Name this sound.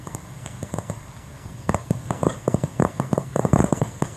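handling noise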